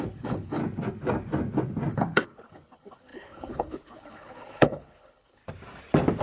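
Wooden and metal knocks and clatter from boards and a wire feeder being handled: a rapid run of short knocks, a single sharp, loud knock about four and a half seconds in, then more clatter near the end.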